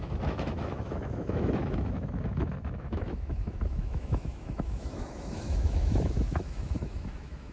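Storm wind gusting past 50 mph and buffeting the microphone with a heavy low rumble, swelling again around six seconds in, over waves breaking against the Hudson River wall and throwing up spray.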